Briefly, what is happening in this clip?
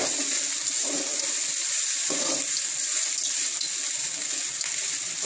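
A steel spoon stirring and scraping cooked rice around a stainless steel pan over a steady hiss.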